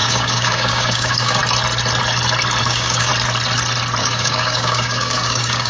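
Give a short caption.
Stream of tap water splashing into the plastic tub of a mini portable washing machine as it fills, with a steady low hum underneath.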